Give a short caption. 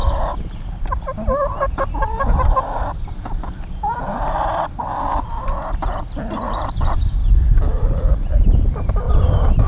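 Backyard hens clucking and squawking over one another, an agitated flock squabbling and pecking at each other over treats.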